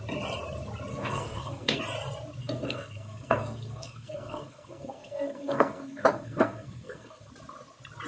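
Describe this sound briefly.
Chicken and tomatoes bubbling in their juices in a metal karahi as a wooden spatula stirs and scrapes them.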